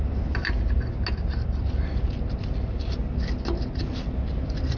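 A few light metallic clicks and taps, the loudest about half a second in, as a coolant thermostat is handled and seated in its housing, over a steady low hum.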